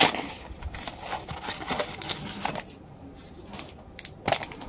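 Yu-Gi-Oh booster pack packaging being handled: crinkling and rustling of foil wrappers and a cardboard-backed blister pack, in short bursts, with a quiet gap about three seconds in and more crinkling near the end.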